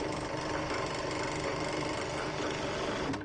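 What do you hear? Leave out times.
Vintage Union Special industrial sewing machine running steadily at speed, stitching denim belt-loop strip.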